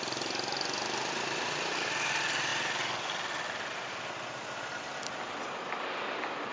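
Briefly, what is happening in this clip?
Street traffic ambience.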